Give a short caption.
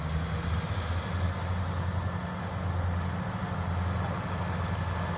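Diesel locomotive approaching, its low engine rumble slowly growing louder.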